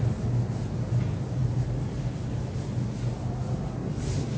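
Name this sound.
chalkboard duster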